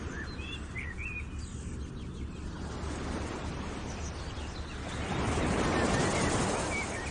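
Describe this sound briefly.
Outdoor nature ambience.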